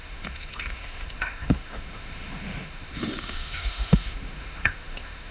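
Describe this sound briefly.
Underwater sound through a camera housing.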